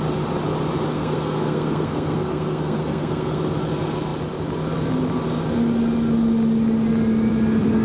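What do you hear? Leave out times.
Heavy rain pouring steadily, with the steady hum of jet airliner engines.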